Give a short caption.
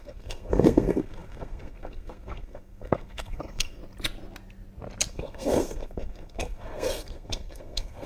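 Close-miked chewing of soft braised meat and broth-soaked rice, with many wet mouth clicks and lip smacks throughout and a few louder mouthfuls.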